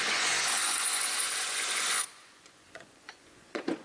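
Cordless electric ratchet running as it spins out a 10 mm bolt from the intake plenum bracket, for about two seconds before it stops suddenly; a few light metal clicks follow near the end.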